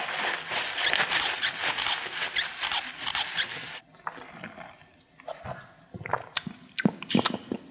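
Drink being sucked up through a straw from an iced drink cup: a fluttering slurp for about four seconds, then a few faint mouth clicks and smacks.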